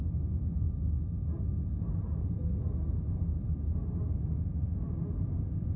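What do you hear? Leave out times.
Jet airliner engines at takeoff thrust, heard from inside the cabin: a loud, steady rumble with a thin, steady high whine through the takeoff roll, liftoff and initial climb.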